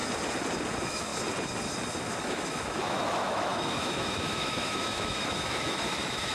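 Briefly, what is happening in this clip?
F-35 fighter jets flying over.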